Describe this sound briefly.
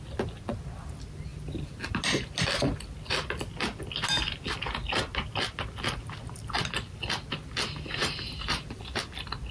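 Close-miked eating sounds: soft chewing of dumpling soup. Several sharp clicks of the wooden chopsticks and spoon against the ceramic bowl stand out through it.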